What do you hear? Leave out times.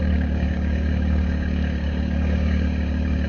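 2015 Audi S3's turbocharged 2.0-litre four-cylinder idling steadily through a catted downpipe, a deleted resonator and the stock muffler, gradually getting a little quieter.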